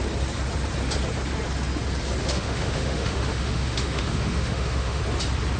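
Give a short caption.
Small hire motorboat's engine idling with a steady low rumble.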